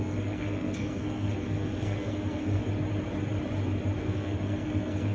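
Room tone: a steady low hum with an even hiss underneath, without change.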